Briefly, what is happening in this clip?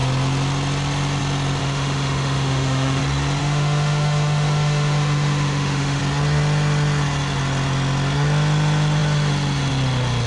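Gas-powered cut-off saw running at high revs as it cuts through the sewer main pipe, with a gritty hiss from the blade.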